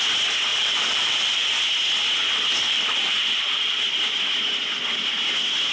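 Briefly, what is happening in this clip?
A large propane fire from a tank prop burning with a steady, loud rush, mixed with the spray of fire hose streams playing on it.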